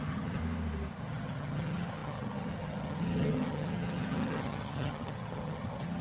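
Off-road vehicle's engine revving in repeated blips, its pitch climbing and dropping several times, with a quick rise about two and a half seconds in and another near the end.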